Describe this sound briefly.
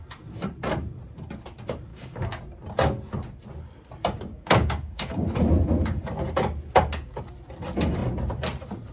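Galvanized sheet-metal duct elbow being handled and worked onto a foil-insulated duct box. Irregular clanks, knocks and scrapes of thin metal, with a few duller thumps.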